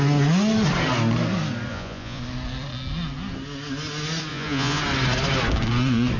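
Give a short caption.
Youth dirt bikes racing past one after another, their engines revving hard, the pitch climbing and dropping over and over with throttle and gear changes. The sound swells as each bike comes near and fades as it goes by.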